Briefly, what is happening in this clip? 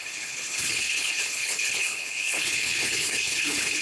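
Light clicks and metal taps from a wrench tightening a pipe clamp.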